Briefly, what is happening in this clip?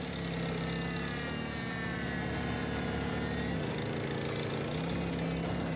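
Manitou 30 D diesel forklift driving with its load.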